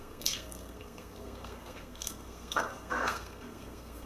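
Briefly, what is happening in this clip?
Close-miked eating sounds: biting and chewing fried chicken rings and a slider burger, with scattered wet mouth clicks over a steady low hum.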